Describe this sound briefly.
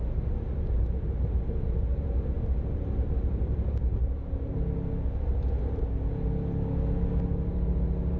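Chevrolet Corvette C6's 6.0-litre LS2 V8 engine at speed, heard from inside the cabin over heavy road and wind rumble. Its pitch rises.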